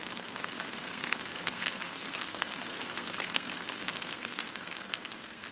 Lunsford Corner, pond, Arkansas, USA - Spring Peepers (frogs) at Lunsford Pond
Recorded at 2 am at Lunsford Corner pond, near Lake Maumelle, central Arkansas, USA. Rain falling. The pond is about 10 feet from the microphones, which were mounted on a tree and left to record overnight. Excerpt from 14 hour recording. Microphones: Lom MikroUsi pair. Recorder: Sony A10.
Arkansas, United States of America, 23 February 2020